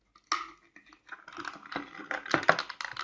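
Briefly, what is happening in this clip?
Hands handling and fitting white plastic socket fittings on a wooden board: irregular plastic clicks, taps and scraping rustles, with a few sharper knocks.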